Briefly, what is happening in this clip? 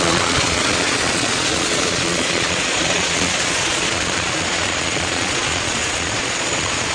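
Small rock-wall waterfall splashing steadily into a pond.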